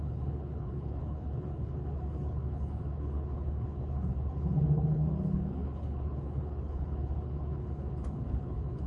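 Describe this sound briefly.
Cabin noise of a Hankyu 2300 series electric train running towards its terminus: a steady low rumble with faint steady tones and a few faint clicks.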